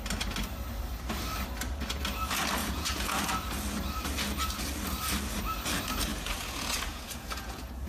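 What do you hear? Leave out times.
Inkjet printer printing a page: clicks and clunks of the paper feed, with the print head mechanism whirring in several separate stretches.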